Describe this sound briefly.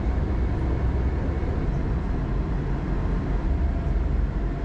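Steady low rumble heard from inside a ZSSK Class 861 two-car diesel multiple unit, its diesel engine and running gear droning evenly.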